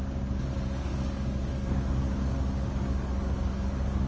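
A sailing yacht's inboard engine running steadily under motor: a low, even drone.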